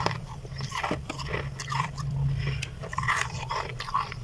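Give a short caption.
Freezer frost being bitten and chewed close to the microphone.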